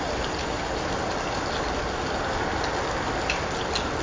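Chicken heart skewers sizzling in a frying pan on a portable gas stove: a faint, steady crackle, with a couple of small pops near the end.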